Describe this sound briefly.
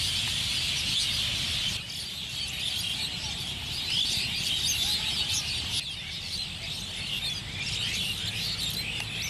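A dense chorus of a large flock of birds, many chirping and calling at once.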